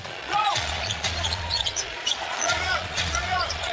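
Basketball being dribbled on a hardwood court, with sneakers squeaking in short rising-and-falling chirps over the murmur of an arena crowd.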